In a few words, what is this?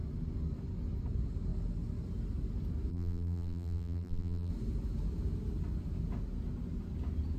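bus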